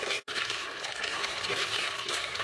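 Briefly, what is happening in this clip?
A metal spoon stirring ice cubes through carrot juice in a glass jar: a continuous clatter of ice clinking against the glass and the spoon, with two brief dropouts.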